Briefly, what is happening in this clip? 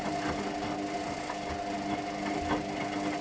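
Luxor WM 1042 front-loading washing machine tumbling its drum in a quick 30°C wash.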